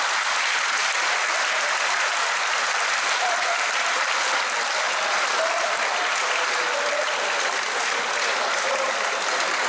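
A large audience applauding steadily, the clapping easing slightly near the end.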